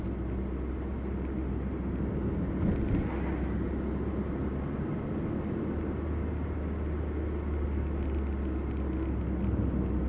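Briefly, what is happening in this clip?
A car driving steadily, its engine hum and tyre road noise running evenly, with a few short knocks and rattles now and then.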